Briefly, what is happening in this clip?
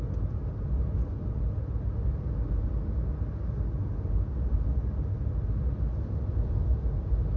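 Steady low rumble of a car driving: engine and tyre noise with no sharp events.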